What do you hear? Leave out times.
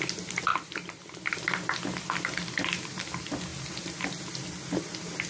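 Hot oil bubbling and crackling around a bhatura deep-frying in a kadhai as it is pressed down with a slotted spoon.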